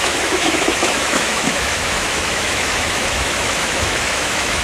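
River water rushing steadily over the riverbed.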